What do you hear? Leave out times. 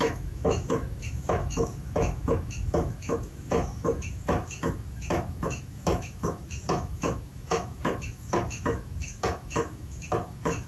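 Handmade wooden-gear wall clock running, its wooden escapement ticking in a steady, even rhythm.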